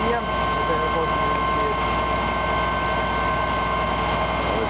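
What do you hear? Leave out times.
Fire engine's motor running steadily.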